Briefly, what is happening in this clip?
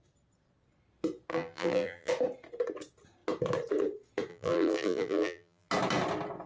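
Metal spoon and slotted spatula knocking and scraping against an aluminium kadhai as lumps of ghee are dropped into roasting flour. The knocks come in several quick clusters with short gaps between.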